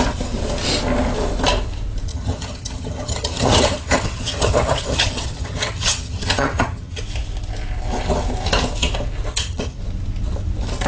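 Hard plastic parts of a 1/16 Bruder Cat compactor model being handled and fitted together: irregular clicks, taps and rubbing as a yellow cover panel is pressed onto the frame.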